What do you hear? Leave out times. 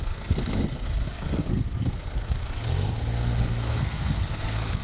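Mitsubishi Pajero (Shogun) engine labouring through deep mud and slush.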